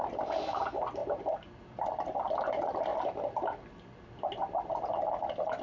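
Air blown through drinking straws into cups of water, bubbling in three bursts of a second and a half to two seconds each with short pauses between. This is the circular-breathing practice drill, where the bubbles should stay even as the blowing changes from diaphragm air to the puff of the cheeks.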